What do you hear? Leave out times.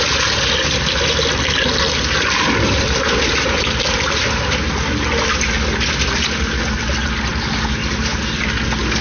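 A strong stream of water gushing from a PVC pipe outlet and splashing onto tiles and wet ground, pushed by a homemade electric pump.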